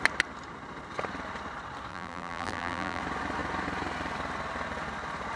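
Motorstar sport motorcycle's engine running steadily as the bike rolls down a concrete road, with a few sharp clicks right at the start.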